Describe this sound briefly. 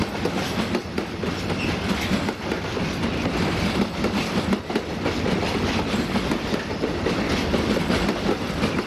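Freight wagons of a long intermodal train rolling past close by, their wheels clacking over the rail joints in a steady stream.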